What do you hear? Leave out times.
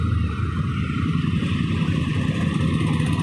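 Engines of a group of large motorcycles, a cruiser and a twin-cylinder café racer among them, running low and steady as the bikes ride slowly past one after another.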